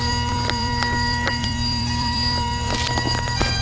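Bagpipes sounding a steady drone chord with a long held note, broken by a few sharp clicks.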